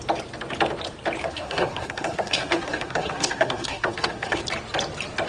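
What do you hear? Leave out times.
A stirring stick clicking and tapping against the inside of a plastic bottle of water as it is stirred hard, in rapid irregular clicks, mixing a chlorella green-water culture of rice wash and fertilizer.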